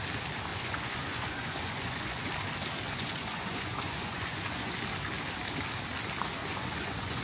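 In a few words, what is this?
fountain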